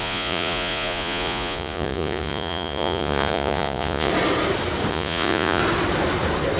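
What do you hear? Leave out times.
Freight cars (covered hoppers and tank cars) rolling past at close range, wheels clacking over the rail joints, with two brief high wheel squeals.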